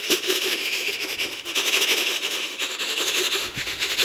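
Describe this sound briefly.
Wings of a flock of domestic pigeons flapping close overhead: a dense clatter of many rapid wingbeats.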